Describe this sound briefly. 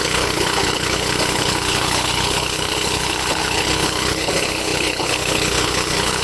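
1949 Bready walk-behind tractor's small gasoline engine running steadily and loudly under load as it pulls a disc harrow through the soil.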